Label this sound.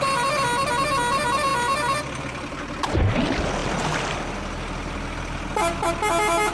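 vehicle horn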